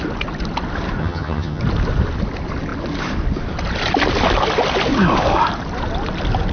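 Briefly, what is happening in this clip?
Wind rumbling on the microphone over shallow water.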